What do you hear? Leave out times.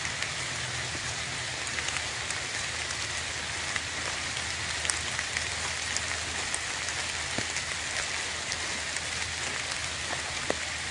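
Steady rain falling through the tree canopy onto leaves and leaf-covered ground, with scattered single drips ticking.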